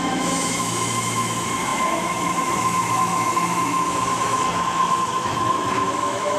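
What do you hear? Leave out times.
Osaka Metro 400 series electric train pulling away from a platform in an underground station.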